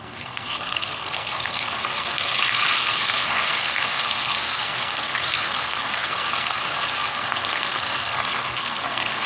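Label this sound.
frying fish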